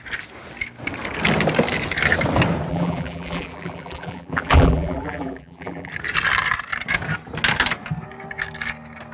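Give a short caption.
Getting into a 1956 Volkswagen Beetle.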